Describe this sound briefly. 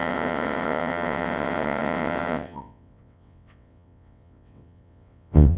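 Uniweld HT44 hand torch running on MAP/propylene gas.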